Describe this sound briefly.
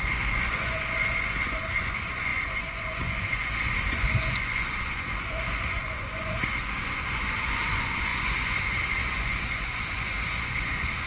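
Wind rushing across a skydiver's helmet-camera microphone during a parachute descent.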